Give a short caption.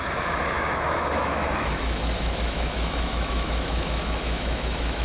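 A motor engine running steadily.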